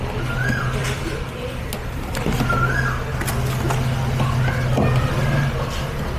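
A hand screwdriver turning a screw in the sheet-metal back panel of a washing machine, with a few light clicks and one sharper knock about four and a half seconds in, over a steady low hum.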